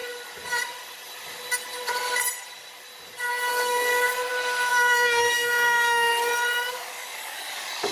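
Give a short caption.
Compact wood trimmer (palm router) routing the edge of a board.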